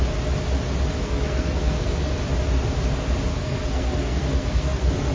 Ben Champion 001 EmptyDormRoom
Empty Dorm Room
Empty, Room